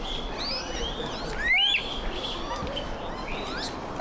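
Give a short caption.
Japanese macaques giving short coo calls that rise and fall in pitch.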